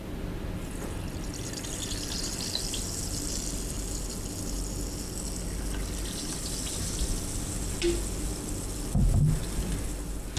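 Sparkling water being poured over the fruit and fizzing, a fine crackle of bursting bubbles. A sharp clink and a few light knocks come near the end.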